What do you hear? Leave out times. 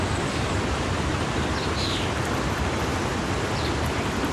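Steady rushing of a small rocky stream flowing over the rocks.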